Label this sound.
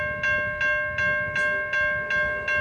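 train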